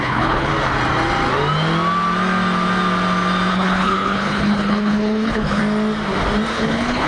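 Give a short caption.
Ford Cortina race car's engine heard from inside the car, running hard at high revs. The pitch rises and falls.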